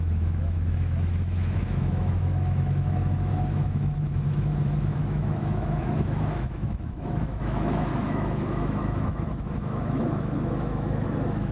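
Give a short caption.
An engine running steadily with a low hum.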